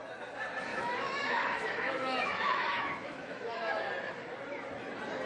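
Crowd chatter: several voices talking and calling out over one another at once, with no one voice standing out.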